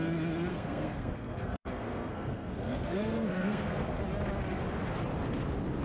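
Motocross bike engine at racing pace, its pitch climbing and falling as the throttle opens and shuts, over a dense rush of noise. The sound cuts out for an instant about two seconds in.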